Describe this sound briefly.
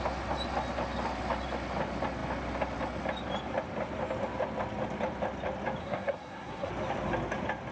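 Shantui DH17C2 bulldozer's diesel engine running steadily under load, with a fast even clatter like the tracks.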